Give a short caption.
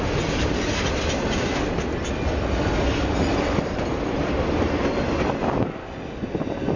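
Freight train of empty autorack cars rolling past close by: a steady rumble of steel wheels on rail, with clicking over rail joints and now and then a short, faint wheel squeal.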